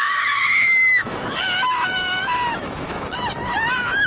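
Riders screaming on a moving roller coaster: one long high scream through the first second, then shorter shrieks that rise and fall, over the steady rushing noise of the ride.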